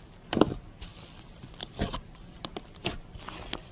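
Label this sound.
slime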